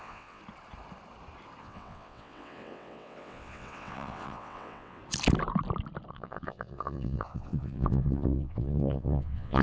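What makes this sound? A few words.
water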